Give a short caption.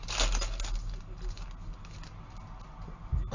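Football trading card packs being handled: foil wrappers tearing and crinkling and cards flicked through by hand, a run of quick rustles and snaps over a low steady hum.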